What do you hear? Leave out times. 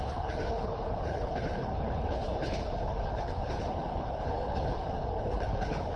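Passenger coach wheels clacking over the rail joints of jointed track at speed: a repeating clickety-clack over a loud, steady rumble and rush of air, heard at an open coach window.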